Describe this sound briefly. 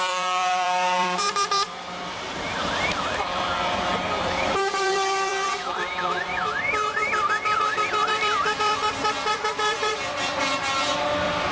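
Truck air horns sounding long, steady chords one after another as a convoy of trucks passes.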